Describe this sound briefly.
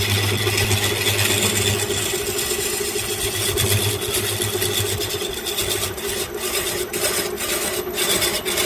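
Electric wood lathe running with a steady motor hum while a hand-held tool scrapes the spinning bamboo workpiece, a continuous rasping hiss with brief breaks.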